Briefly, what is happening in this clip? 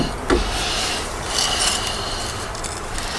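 Metal lathe parts clinking and knocking together as a gib and cross slide are handled and tried on an Atlas 10-inch lathe saddle, with brief metal-on-metal scraping between the knocks.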